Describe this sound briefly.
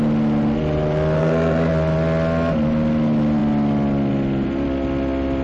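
Ducati Panigale V4 R's V4 engine at full race pace, heard from the bike itself: the note climbs under throttle, falls away into corners and builds again.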